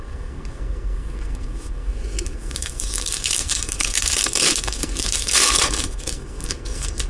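Wrapper of a 2019-20 Panini NBA Hoops Premium Stock card pack crinkling as it is handled and then torn open by hand, with the tearing loudest from about three to six seconds in.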